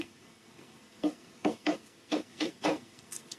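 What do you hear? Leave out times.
Back end of a paintbrush handle tapping dots of acrylic paint onto gesso-coated watercolor paper.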